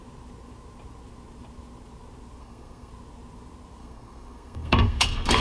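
Steady low hum of an electric space heater running in a small room. About four and a half seconds in, louder sharp knocks and the start of a voice cut in.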